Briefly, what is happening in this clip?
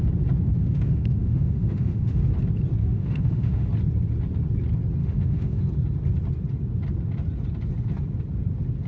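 Cabin noise of an Airbus A330-300 landing: a steady low rumble.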